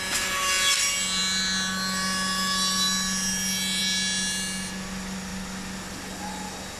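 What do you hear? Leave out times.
Bacci Artist 1624 CNC machine cutting tenons in wood.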